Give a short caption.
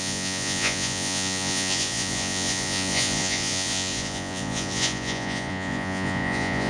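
A spoon clinks against a ceramic plate and bowl in scattered light taps.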